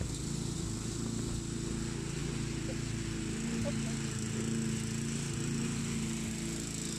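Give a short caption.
A steady engine drone with an unchanging pitch.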